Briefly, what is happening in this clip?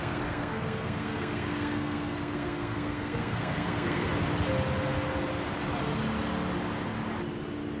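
City road traffic, mostly motorbikes and scooters, passing on a bridge roadway, rising and fading in several slow swells over a steady low hum.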